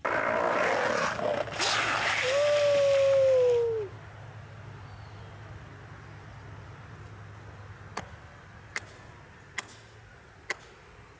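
Longboard wheels sliding across asphalt: a loud rough hiss lasting about four seconds, with a falling tone over its second half. After it, quiet with a low hum and four sharp clicks near the end.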